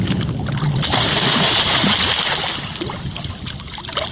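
Hooked pike thrashing at the water's surface beside a boat, splashing and slapping the water, loudest from about a second in until about three seconds, over a low steady rumble.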